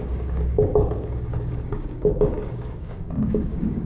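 Dry-erase marker squeaking and scratching on a whiteboard as a word is written, in a series of short strokes with brief squeaks.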